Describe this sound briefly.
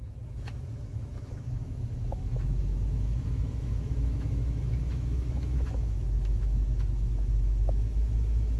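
Car on the move.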